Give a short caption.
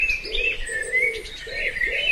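Dawn chorus recording: many birds chirping and singing at once, faint.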